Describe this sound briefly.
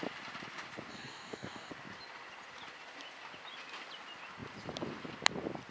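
A two-car diesel railcar running past on the track, mixed with strong gusts of wind buffeting the microphone.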